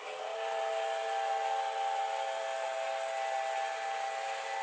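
Model Santa Fe 4-8-4 steam locomotive's chime whistle blowing one long blast of several tones sounding together, over the rolling noise of the running model train.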